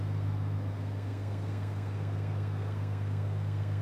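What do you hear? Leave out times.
Steady low drone of a large bulk carrier's engines as the ship passes close by, over a soft hiss.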